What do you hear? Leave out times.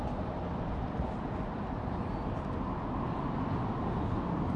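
Steady city street traffic noise: cars passing on the road.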